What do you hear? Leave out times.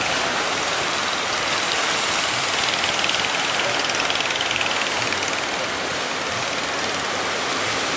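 Steady rushing roar of breaking surf and churning seawater, an even wash of noise without distinct strokes.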